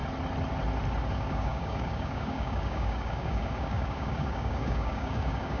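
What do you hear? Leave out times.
Steady low rumble of a diesel train, with no distinct events.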